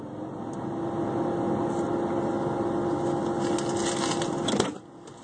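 A steady mechanical hum, like a running motor, with a faint constant tone in it. It cuts off abruptly about five seconds in, and a brief knock follows near the end.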